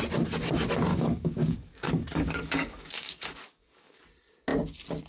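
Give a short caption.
Folding hand saw cutting through a birch log with quick back-and-forth rasping strokes. The strokes come in several bouts.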